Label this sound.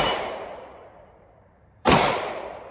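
pistol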